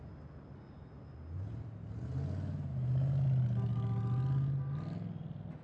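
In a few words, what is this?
car engine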